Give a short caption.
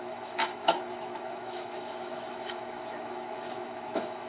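A few faint clicks and knocks from a wooden walking-stick fiddle being handled before playing, over a faint steady hum.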